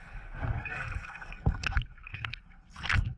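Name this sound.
underwater bubbles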